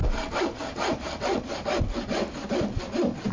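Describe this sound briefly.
Hand saw cutting through wood in steady back-and-forth strokes.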